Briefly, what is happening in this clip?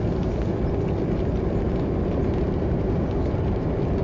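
Classroom ambience: a steady low rumble of room noise with faint scattered clicks and knocks.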